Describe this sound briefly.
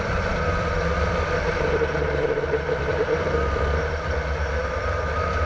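Blade 350 QX quadcopter's electric motors and propellers whirring steadily, heard from the GoPro on the drone itself, with a low rumble underneath. The pitch of the whine wavers up and down again and again as the motors speed up and slow down in flight.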